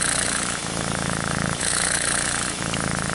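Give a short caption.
A tabby kitten purring steadily while being stroked.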